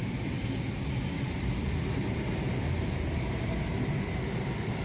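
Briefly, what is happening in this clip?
Bengaluru Namma Metro train running, heard from inside the carriage: a steady low rumble of wheels on rails with a faint motor whine.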